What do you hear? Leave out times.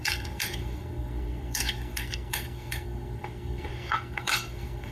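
Kitchen utensils and dishes clinking and tapping.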